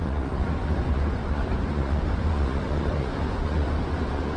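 Inside the passenger saloon of a Class 150 Sprinter diesel multiple unit: a steady deep rumble of the underfloor diesel engine and running gear, with a rushing noise over it.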